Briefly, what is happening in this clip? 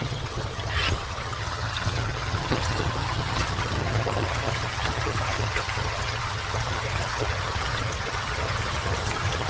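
Creek water running steadily, a constant rushing hiss.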